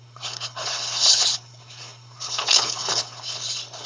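Sheets of paper rustling and being shuffled in two spells, with a sharp click near the middle and another near the end.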